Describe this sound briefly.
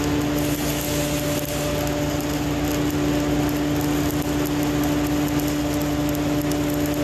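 Stick-welding arc from a 1/8-inch 308 stainless electrode, crackling and hissing steadily during a vertical-up weld, over a steady hum.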